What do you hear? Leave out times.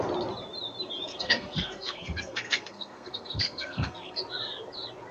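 Small songbirds chirping and calling around a backyard feeder.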